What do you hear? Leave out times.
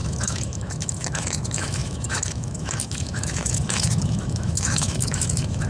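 Irregular clinks and scrapes of a dog leash's metal clip dragging across asphalt as a Shiba Inu pulls the leash along in its mouth.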